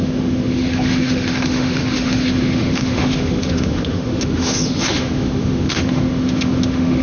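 Water splashing and spinning-reel retrieve noise as a DOA Airhead soft-plastic lure is buzzed fast across the water's surface, with a louder splash about four and a half seconds in. A steady low hum runs underneath.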